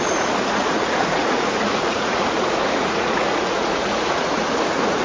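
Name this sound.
creek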